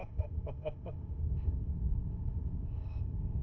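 Car cabin noise while driving slowly in traffic, a steady low road and engine hum. In the first second a quick run of about five short pitched sounds, then only the hum.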